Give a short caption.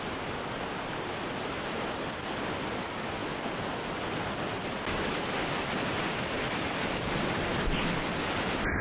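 Loud, steady rush of whitewater rapids churning around a stand-up paddleboard, close to the microphone.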